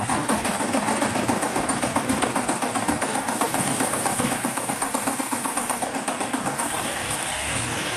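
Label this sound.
diesel engine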